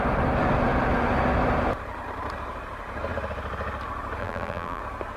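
Honda Africa Twin motorcycle riding, with wind and road noise on the microphone. About one and a half seconds in, the noise drops abruptly to the quieter low running of the engine at idle.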